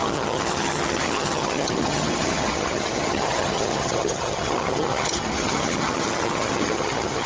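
Sea waves breaking and washing over rocks, a steady rush, with a few light clicks over it.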